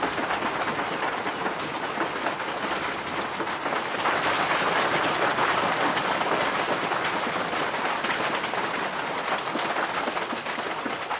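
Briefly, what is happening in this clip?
A rainstorm imitated with hand and body percussion.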